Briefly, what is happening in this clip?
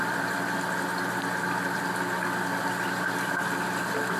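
Reef aquarium's pumps and water circulation running: a steady hum with a wash of moving water, unchanging throughout.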